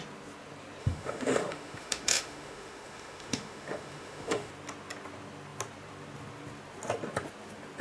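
Plastic Lego pieces clicking together and tapping on a wooden tabletop as they are fitted by hand: scattered, irregular soft clicks and taps, with a low thump a little over half a second in and a sharper click about two seconds in.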